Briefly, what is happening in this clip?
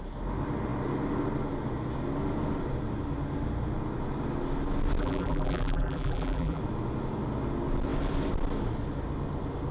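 Mercedes-Benz Citaro city bus's diesel engine running steadily while the bus stands at a stop.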